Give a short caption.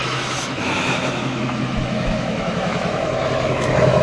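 Vehicle engine idling steadily.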